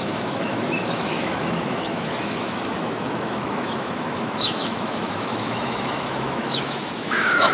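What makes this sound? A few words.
birds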